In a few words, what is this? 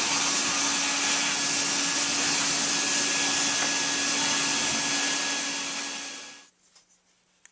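rotary tool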